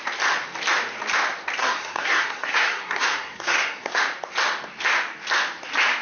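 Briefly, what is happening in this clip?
Concert audience applauding.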